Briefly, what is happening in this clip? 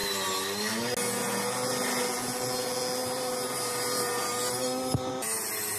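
Stationary woodworking machines, a jointer and a table saw, running and cutting pine boards, the machine pitch dipping and recovering several times.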